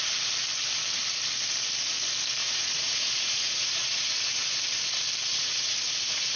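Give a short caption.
Bacon-wrapped filet mignon searing in hot olive oil and butter in a cast iron skillet.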